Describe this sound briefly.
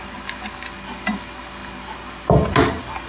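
Vegetable-egg nugget frying in shallow olive oil in a nonstick frying pan.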